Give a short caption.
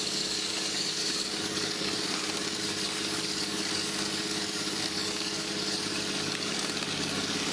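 Automatic needle-bearing assembly machine running: a steady, even mechanical hum with a dense noise layer above it that does not let up.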